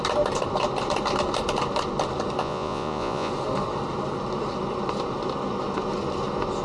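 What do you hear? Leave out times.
Inside the cabin of an Ilyushin Il-96-300 rolling out after landing.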